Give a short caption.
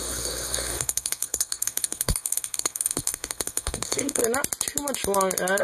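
High-voltage sparks snapping in a fast, crackling stream from the output of a Cockcroft-Walton voltage multiplier fed by a 7.5 kV neon sign transformer.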